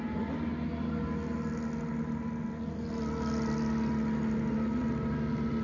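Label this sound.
race car engine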